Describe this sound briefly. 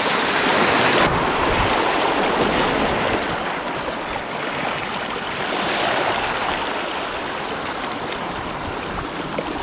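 Sea surf washing in and drawing back.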